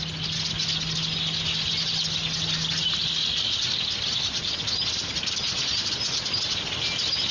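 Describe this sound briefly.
A huge flock of birds passing overhead.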